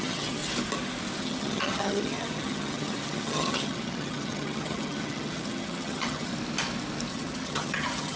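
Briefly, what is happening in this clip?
Tomato-onion masala with peas and potatoes sizzling in oil in the stainless steel pot of an electric pressure cooker, while a steel ladle stirs and clinks irregularly against the pot, over a steady low hum. The oil has separated from the masala.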